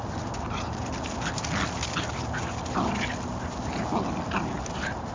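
Bedlington Terriers wrestling in play, giving many short, high-pitched cries.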